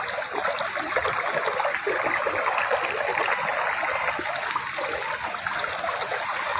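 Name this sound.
water stream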